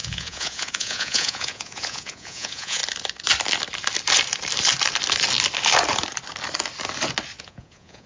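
Foil wrapper of a 2019 Diamond Kings baseball card pack crinkling and tearing as it is ripped open by hand, with sharp rips about three and a half and five and a half seconds in. The crinkling stops about a second before the end.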